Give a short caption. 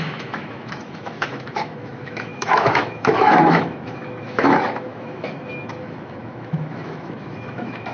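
Plastering tools scraping and clicking while wet gypsum plaster is scooped up and worked: irregular short scrapes and light knocks.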